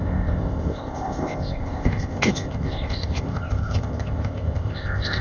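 House crows pecking at food in a plastic basin, making soft scattered clicks, while small birds chirp faintly in the background over a steady low hum. No loud cawing.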